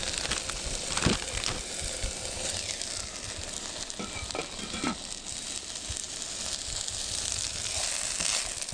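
Diced onion and mange tout sizzling in olive oil in a pan on a portable gas stove, stirred with a plastic spoon. The sizzle is a steady hiss with crackles, with a sharp click about a second in.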